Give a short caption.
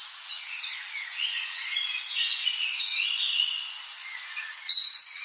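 Birds singing, with many overlapping high chirps and fast trills.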